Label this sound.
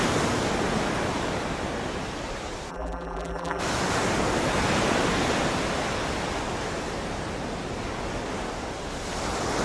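ocean waves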